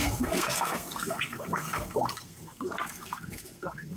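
Water splashing and gurgling in a sturgeon-spearing hole through the ice, with many quick dripping plinks. It is busiest in the first second and thins to scattered drips.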